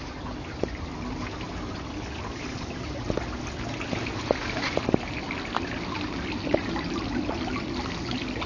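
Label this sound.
water feature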